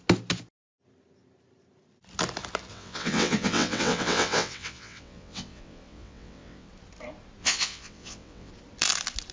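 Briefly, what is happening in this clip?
Slime pressed, kneaded and squeezed by hand, giving many quick crackles and pops as its air bubbles burst, in clusters.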